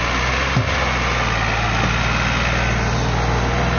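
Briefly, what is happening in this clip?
Massey Ferguson 260 tractor's four-cylinder diesel engine running hard, pulling a disc harrow through loose soil: a steady low drone that grows gradually louder.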